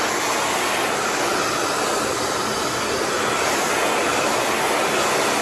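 Handheld hair dryer running steadily, blowing through a section of hair held on a round brush.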